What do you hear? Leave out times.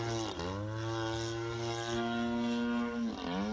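GP76 two-stroke gas engine of a large RC aerobatic plane spinning a 24x9 propeller.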